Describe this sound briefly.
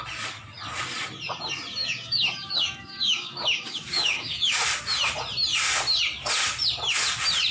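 A brood of chicks peeping rapidly and almost without pause, with chickens clucking.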